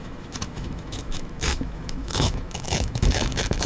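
A sheet of paper crinkled and rubbed close to a microphone as an ASMR-style trigger sound: soft rustling broken by a string of short, irregular crackles.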